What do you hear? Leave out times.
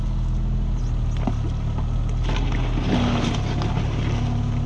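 Mini excavator's engine running steadily while the bucket digs a ditch, scraping and crunching through wet soil and roots with scattered knocks.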